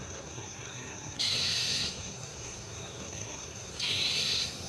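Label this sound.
mockingbird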